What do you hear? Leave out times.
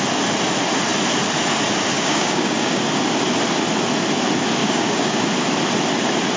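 Steady rush of whitewater pouring over a small river waterfall and through the rapids below it.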